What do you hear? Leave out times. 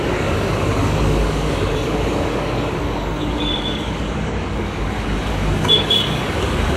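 Steady rumble of road traffic going past.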